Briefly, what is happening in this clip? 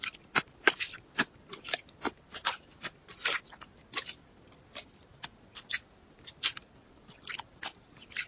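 Digging in wet beach sand: irregular crunching and scraping strokes.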